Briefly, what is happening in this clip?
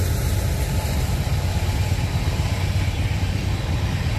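Canadian Pacific freight train passing close by.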